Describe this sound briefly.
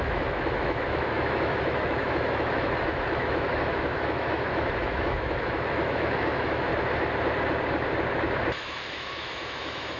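Narrow-gauge diesel locomotive and its train of passenger coaches, the engine running with a steady dense rumble.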